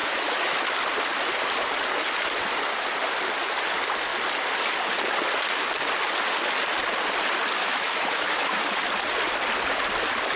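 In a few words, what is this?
stream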